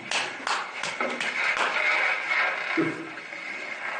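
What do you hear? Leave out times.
A boy making short vocal sounds.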